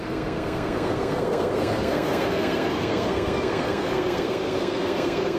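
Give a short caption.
A long freight train with a red electric locomotive passes close on a curve, its wheels clattering over the rail joints with a rising rumble.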